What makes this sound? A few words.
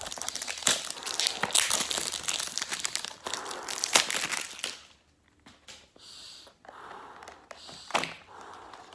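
cellophane wrapper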